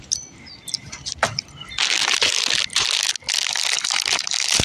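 A few light clicks, then about two seconds in a foil blind-bag wrapper starts crinkling and rustling in quick bursts as it is handled.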